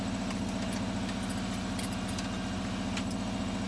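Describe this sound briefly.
An engine idling with a steady, unchanging low drone. A few sharp clicks and clinks of metal tools and drawers are heard over it.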